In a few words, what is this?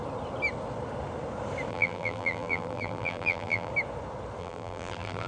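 goose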